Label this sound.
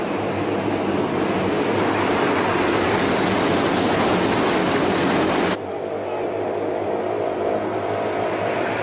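kart engine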